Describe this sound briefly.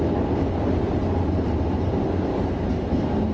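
Cab-end interior of a Tvärbanan A32 light-rail tram running along the track.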